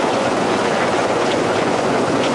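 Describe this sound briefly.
Hovering rescue helicopter's rotor and engines running with a steady, loud noise and a low hum beneath it.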